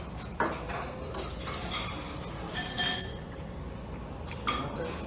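A spoon clinking and scraping against a plate of tomato-egg fried rice, with several sharp clinks and one short ringing clink about two and a half seconds in.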